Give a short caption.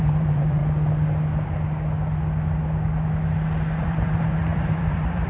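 Road traffic going by: tyre and engine noise that swells and fades several times as vehicles pass.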